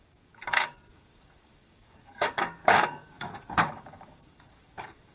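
Small metal carburettor parts and tools clicking and knocking on a workbench as they are handled. There is one click about a second in, a quick run of knocks in the middle and another click near the end.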